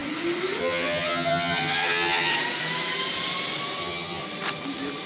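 Zip line trolley running down the steel cable: a whine that climbs steadily in pitch as the rider picks up speed, then levels off, over a hiss.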